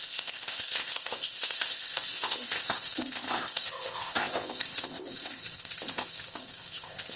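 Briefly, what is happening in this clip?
Fresh curry leaves sizzling and crackling in hot oil with mustard seeds, cumin and dried red chillies for a tempering (tadka), a steel spoon stirring and scraping the steel kadai.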